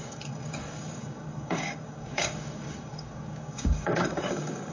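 A few short, sharp knocks and clicks of a kitchen knife and hands on a wooden cutting board as pork fillet is trimmed and the pieces are laid down, spread over the few seconds with a faint steady hum underneath.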